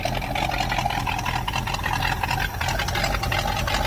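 Ford F-350 crew cab's engine idling steadily, with a fast, even ticking from a hole in the exhaust: an exhaust leak.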